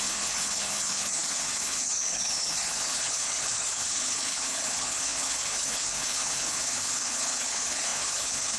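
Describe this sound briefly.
CNC wood router's spindle and machine running steadily with a noisy hiss while the cutter works the panel.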